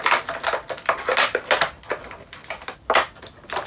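Clear plastic packaging crinkling and crackling in irregular handfuls as it is worked open by hand, with a couple of sharper crackles.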